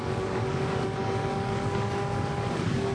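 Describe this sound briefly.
Corvette V8 race engine heard from inside the cockpit under hard acceleration.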